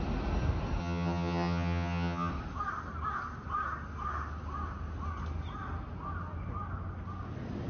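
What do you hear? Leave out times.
Steady street traffic noise.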